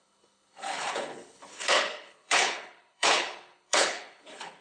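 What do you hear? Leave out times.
Repeated hammer blows on the crumpled steel inner wing of a Lada Kalina's front end, knocking it back into shape while a chain puller holds it under tension.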